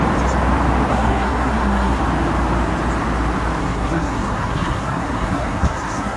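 Steady outdoor background noise, a low rumble under a soft hiss, with a few faint short high chirps now and then. It fades a little near the end.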